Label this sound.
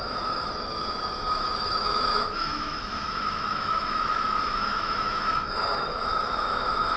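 siren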